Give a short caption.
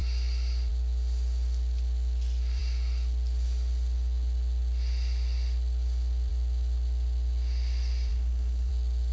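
Steady electrical mains hum with a ladder of overtones.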